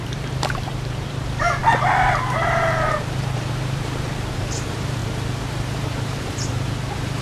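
A rooster crowing once, starting about one and a half seconds in and lasting about a second and a half, over a steady low hum.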